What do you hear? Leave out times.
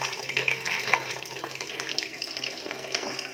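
Water running and splashing, steady throughout, with a steady low hum underneath.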